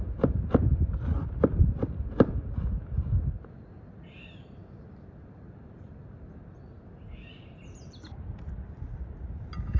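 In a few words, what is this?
knife chopping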